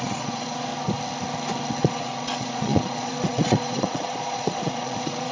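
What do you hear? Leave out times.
Wood lathe running with a steady motor hum while a hand-held gouge cuts into the spinning wooden blank, throwing off shavings; the cutting scrape and hiss comes and goes in bouts.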